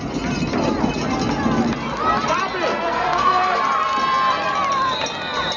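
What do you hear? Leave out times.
Several people shouting and talking over one another: football players on the sideline and spectators.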